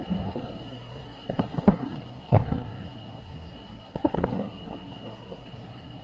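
Aerial firework shells bursting about three miles away, their bangs arriving muffled and echoing. A low rumble comes just after the start, then a quick cluster of sharp reports about one and a half seconds in. The loudest single bang comes about two and a half seconds in, and another rapid cluster a little after four seconds.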